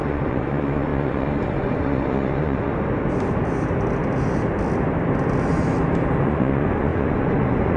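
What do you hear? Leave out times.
Iguazu Falls waterfall pouring into its gorge: a steady, dense rush of falling water that grows slowly louder.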